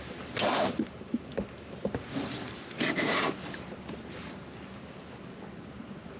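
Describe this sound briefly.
Hooked wels catfish splashing at the surface beside an inflatable boat: two short splashes.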